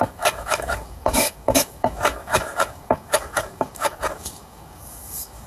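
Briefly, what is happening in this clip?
Kitchen knife chopping garlic on a wooden cutting board. A few single knocks come first.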